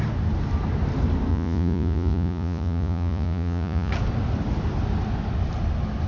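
Car traffic passing on a road alongside the walkway: a steady rumble with no single loud event.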